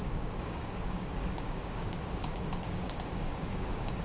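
Short, sharp computer clicks, some in quick press-and-release pairs, about ten in all and bunched together a little past halfway, over a steady low background hum.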